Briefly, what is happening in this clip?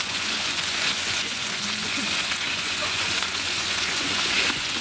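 Beef ribs and steak pieces sizzling on a hot round griddle pan.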